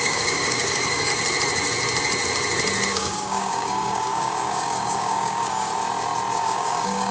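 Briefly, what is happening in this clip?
KitchenAid Artisan stand mixer running as it mixes a crumble dough.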